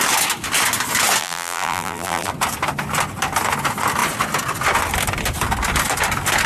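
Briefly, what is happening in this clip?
Thin titanium sheet of a roll-up stove chimney pipe crinkling and crackling as it is rolled into a tube by gloved hands.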